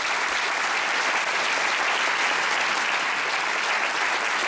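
An audience applauding steadily with sustained clapping at the end of a talk.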